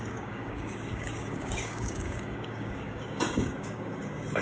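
Milk poured from a bowl into a steel mixer jar of ground biscuit powder: a soft, steady pour, then two light knocks near the end.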